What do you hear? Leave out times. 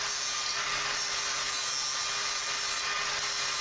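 A few clicks and knocks as a bar clamp is worked.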